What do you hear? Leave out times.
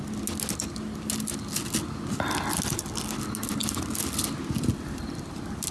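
Beaded necklaces and bracelets being handled and untangled, their metal and stone beads clicking lightly against each other in irregular little clusters of clicks.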